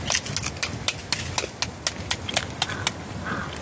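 Roti dough slapped back and forth between bare palms to flatten it by hand, sharp slaps at about four a second.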